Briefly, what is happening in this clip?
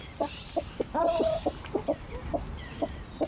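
Sanhuang hens clucking.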